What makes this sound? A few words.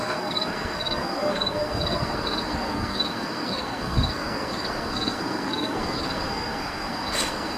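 cricket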